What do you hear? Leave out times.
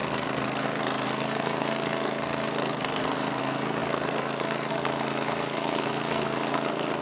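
Small engine of a wildfire skid unit's fire pump running steadily under load while the nozzle sprays water.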